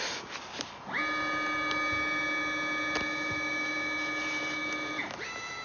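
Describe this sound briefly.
Bare stepper motors driven by an offline CNC controller running a test file.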